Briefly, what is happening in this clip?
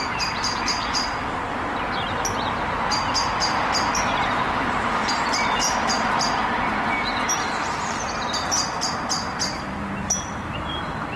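Mute swan cygnets peeping, high thin calls repeated in quick runs of several at a time, with a few warbling bird calls mixed in.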